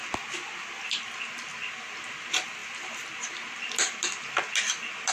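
Light clicks and clinks of kitchen utensils and dishes being handled on a counter: a few at first, then a quicker run of them from about three and a half seconds in.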